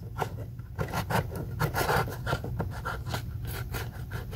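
Snap-off utility knife blade cutting through packing tape along a cardboard box's seam: a faint, irregular series of short scratchy strokes.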